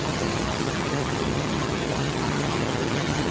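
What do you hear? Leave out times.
Level 6 whitewater rapids of the Niagara River rushing: a loud, steady, unbroken wash of water noise.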